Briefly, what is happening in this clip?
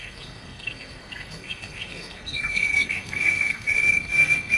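Recorded songbird singing in separate phrases: fast trills alternating with a run of evenly spaced whistled notes, with short pauses between phrases.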